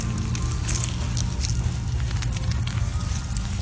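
Soft rustling, patter and scattered small clicks from a litter of young Labrador puppies crawling and shuffling over a fleece blanket on grass, over a steady low rumble.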